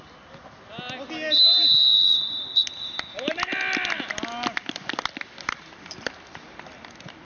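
Referee's whistle blown in one long, steady, high blast of about a second, about one and a half seconds in: the final whistle. Men's shouts from the pitch follow.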